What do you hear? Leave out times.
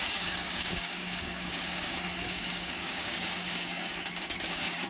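Electric arc welding on steel reinforcement plates under a car.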